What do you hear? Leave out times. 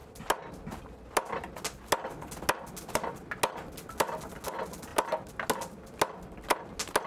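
Hand-forged knife chopping into a sugarcane stalk, each blow a sharp crack of the blade through the cane.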